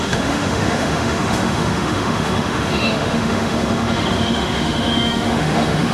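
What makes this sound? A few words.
vehicle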